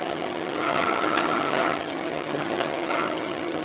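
Steady road and engine noise inside a moving car driving on wet roads. A faint tone sounds twice, about half a second in and again near the end.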